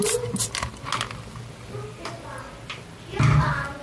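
A trigger spray bottle of degreaser spritzing a couple of short times, followed by faint handling ticks and one brief louder sound about three and a half seconds in.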